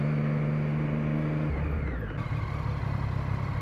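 Motorcycle engine running at a steady cruise over wind noise. About two seconds in the throttle rolls off, and the engine note falls and settles lower as the bike slows.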